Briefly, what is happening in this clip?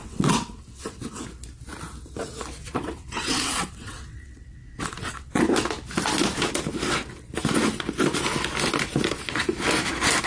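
Shipping package being torn and opened by hand: tape and packaging tearing and crinkling.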